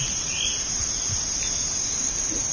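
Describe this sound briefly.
A steady, high-pitched drone of insects.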